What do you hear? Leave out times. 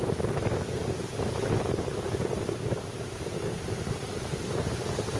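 Surf breaking and washing up on a sandy beach, rising and falling in level, with wind buffeting the microphone.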